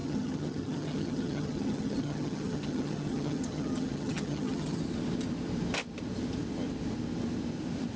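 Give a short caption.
Airbus A380 cabin noise during descent: a loud, steady, low rush of engines and airflow heard from a window seat.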